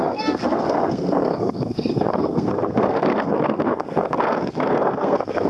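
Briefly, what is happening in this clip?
Wind buffeting the camera microphone.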